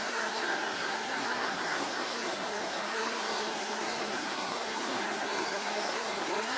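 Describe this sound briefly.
Plantain chip processing line machinery running: a steady, even whirring noise with a faint hum, unchanging throughout.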